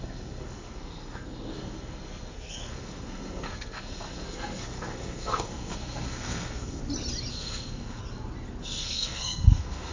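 Sounds of a husky and a husky x red cattle dog cross playing on grass, with birds chirping faintly in the background. A brief thump about nine seconds in is the loudest sound.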